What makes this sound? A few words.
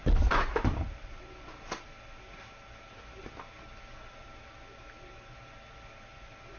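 thump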